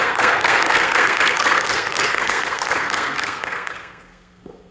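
Congregation applauding, a dense patter of hand claps that starts at once and dies away about four seconds in.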